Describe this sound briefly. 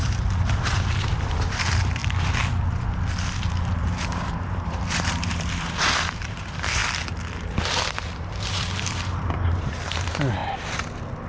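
Footsteps pushing through dense forest undergrowth and leaf litter.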